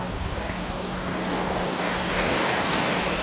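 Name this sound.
ocean waves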